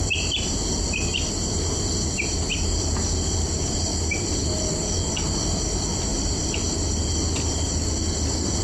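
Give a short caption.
Steady high-pitched chorus of insects chirping, crickets by the sound.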